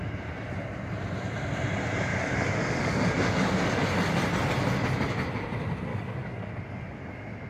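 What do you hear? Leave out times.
Freight train of autorack cars rolling past.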